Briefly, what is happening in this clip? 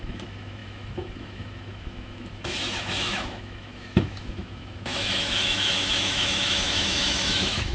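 Small cordless screwdriver driving screws into a door cable feed-through.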